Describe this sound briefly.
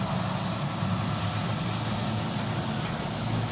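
CP 1200 class diesel locomotive, with its SACM MGO V12 engine, running steadily as it pulls its train away past.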